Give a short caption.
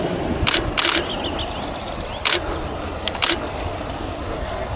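Camera shutter firing.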